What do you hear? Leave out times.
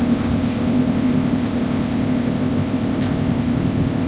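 Interior of a Calgary CTrain light-rail car running between stations.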